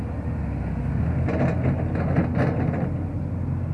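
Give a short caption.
Sumitomo hydraulic crawler excavator's diesel engine running steadily.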